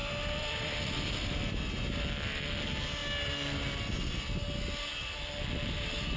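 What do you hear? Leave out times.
Gaui EP200 small electric RC helicopter in flight: a steady whine from its motor and rotors that bends in pitch as it manoeuvres, over a low rumbling noise.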